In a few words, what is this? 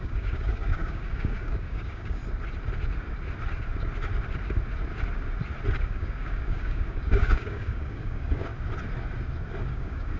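bicycle ride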